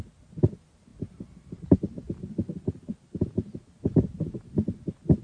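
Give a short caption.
Wind buffeting the camera microphone: an irregular low rumble in gusts that rises and falls constantly.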